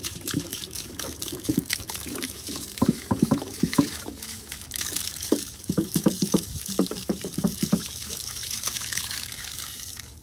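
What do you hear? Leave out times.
Water poured from a plastic jug onto a garden bed, splashing and trickling onto the soil and plants.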